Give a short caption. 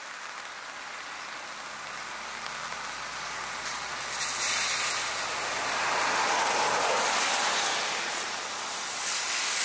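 Dassault/Dornier Alpha Jets' twin turbofans running as the jets roll along a wet runway.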